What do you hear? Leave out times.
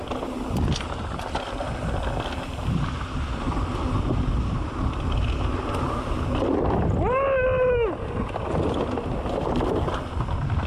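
Wind buffeting an action camera's microphone over the rumble and rattle of mountain bike tyres rolling fast down a dirt trail and over wooden plank features.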